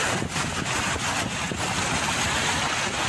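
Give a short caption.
Sea waves washing and splashing against rocks, with wind buffeting the microphone.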